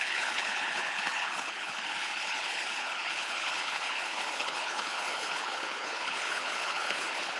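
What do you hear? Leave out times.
O-gauge model train running on three-rail track: a steady mechanical rattle of geared motors and metal wheels rolling under the MTH EP-2 Bipolar locomotive and the car carrying the camera.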